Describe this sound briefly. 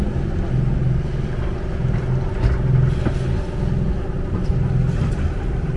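A sailing yacht's inboard diesel engine running steadily as the boat motors under engine: a constant low rumble with a steady hum over it.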